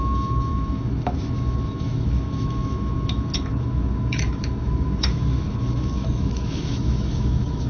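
A handful of light, scattered clinks and taps of laboratory glassware (a glass graduated cylinder and test tubes in a plastic rack) as dilute hydrochloric acid is measured and poured, over a steady low room hum with a faint steady high tone.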